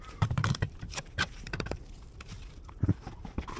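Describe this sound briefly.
Trowel and brick tapping and scraping as a replacement face brick is knocked down into its mortar bed.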